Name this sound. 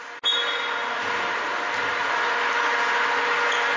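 machine hum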